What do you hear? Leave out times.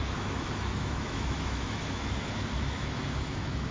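Steady cockpit drone of an ATR 72-600's twin PW127-series turboprop engines and propellers with airflow, heard on final approach.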